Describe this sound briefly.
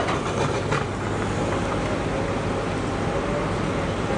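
Sany SY240C-9 crawler excavator working: its diesel engine runs steadily under load with a constant hum and whine, while the bucket scrapes and clanks in rock and soil several times.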